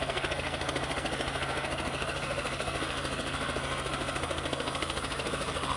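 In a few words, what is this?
aircraft engine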